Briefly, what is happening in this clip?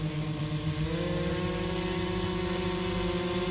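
Engines of a Seagull Models Dual Ace twin-engine RC plane running during a ground run-up check.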